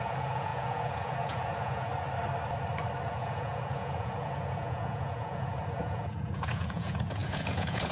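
A steady machine hum, a low drone with a higher tone above it, until about two-thirds of the way in. Then a paper bag crinkles and rustles as hands dig into it.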